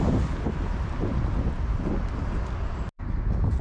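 Wind noise on the microphone over street traffic, broken by a brief dropout about three seconds in.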